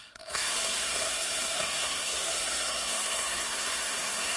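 Cordless drill running steadily, its bit enlarging a hole in a black iron pipe. The motor spins up about half a second in and then holds an even pitch.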